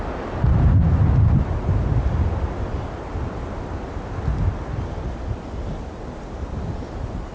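Wind buffeting the microphone in low rumbling gusts, the strongest about half a second in, over a steady hiss of wind.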